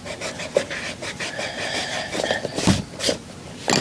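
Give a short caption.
Pencil drawing on paper, with light scratchy strokes and rubbing from the eraser, broken by scattered sharp clicks and knocks from the pencil and paper handling.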